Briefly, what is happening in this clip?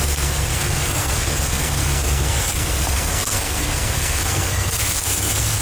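Plastic packing materials being handled: scattered rustles and light knocks as a plastic courier bag, a kitchen scale and bubble wrap are moved about. Underneath runs a steady hiss of rain and a low hum.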